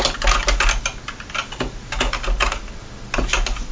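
Computer keyboard typing: a run of faint, irregular key clicks.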